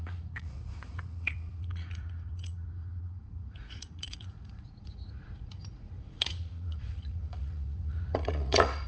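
Small metal clicks and clinks as a pushrod tube retaining clip on a Harley-Davidson Twin Cam engine is handled and snapped into place, with a louder cluster of clicks about eight and a half seconds in. A steady low hum runs underneath.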